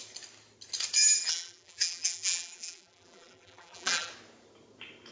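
Brass plumbing fittings clinking and clattering against each other as they are handled, several clinks ringing briefly like struck metal; a single knock about three and a half seconds in as a fitting is set down on a wooden bench.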